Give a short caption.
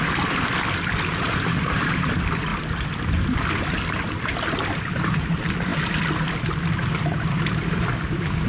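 Small sea waves lapping and trickling among shoreline rocks: a soft, steady wash with many little splashes, over a low rumble.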